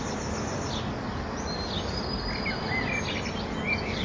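Steady outdoor background noise with small birds singing: a rapid trill in the first second, then a run of short chirps and whistled phrases from about halfway through.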